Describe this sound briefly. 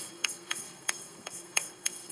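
Chalk writing on a blackboard: a string of faint, irregular sharp taps and scrapes.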